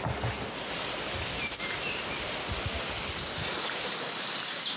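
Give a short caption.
A hen foraging in grass.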